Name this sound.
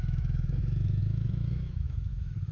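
motorcycle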